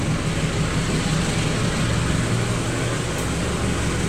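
CC201 diesel-electric locomotive running under power as it pulls a passenger train away, with its coaches rolling past on the rails. A loud, steady low drone, strongest about a second to three seconds in.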